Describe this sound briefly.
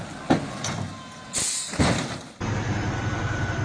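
Heavy vehicle noise.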